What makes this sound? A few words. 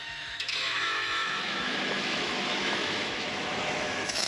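welder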